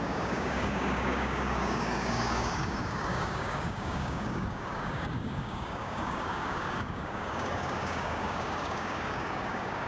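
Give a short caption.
Steady rumble of highway traffic mixed with a freight train's cars rolling along the rails.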